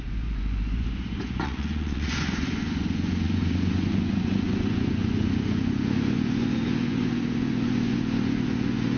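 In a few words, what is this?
wood chipper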